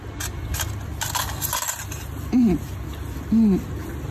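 Steel nail-care tools clicking and clinking against each other several times in quick succession, followed by two short voiced sounds from a person, each rising then falling in pitch, which are the loudest sounds here.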